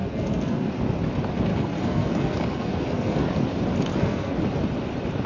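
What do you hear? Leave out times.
Pickup truck driving on a gravel road: steady tyre and road rumble with scattered small ticks and rattles, and wind noise on the microphone.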